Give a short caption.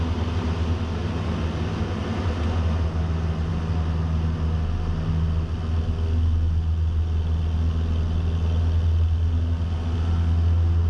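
American Champion Super Decathlon's four-cylinder piston engine and propeller droning steadily, heard inside the cockpit in flight.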